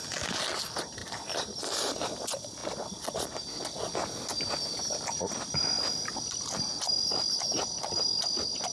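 Night insects chirping in a steady high trill, over close crunching and clicking from eating, with two louder crunches about a half and two seconds in as a whole raw red onion is bitten.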